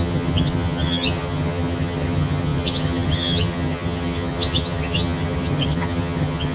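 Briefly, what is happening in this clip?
Small birds chirping in short, scattered calls over a steady low background rumble.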